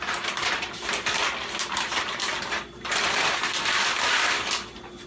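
Plastic bag crinkling and rustling as it is handled and searched through, with small clicks and taps of items shifting. It gets louder and more crackly in the second half.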